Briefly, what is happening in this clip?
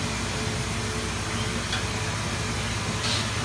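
Steady low hum of a powered-up Platino 1530 CO2 laser cutting system, broken by a few sharp clicks.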